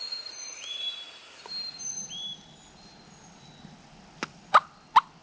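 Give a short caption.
Songbirds singing in the woods. After a cut, a series of about seven short, sharp turkey clucks at uneven spacing, much louder than the birdsong.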